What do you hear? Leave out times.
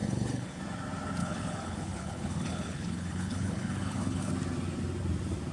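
An engine runs with a steady low drone.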